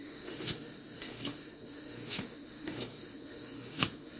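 Pokémon trading cards being flipped through by hand, each card slid off the stack with a faint, short snap, several times a second or so apart.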